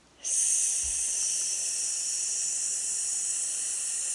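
A person taking one long, slow deep breath close to the microphone: a steady airy hiss that starts about half a second in and holds evenly for about four seconds.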